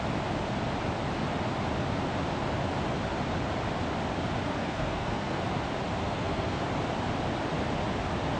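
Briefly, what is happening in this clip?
Roar of Niagara Falls: a dense, steady rush of falling water.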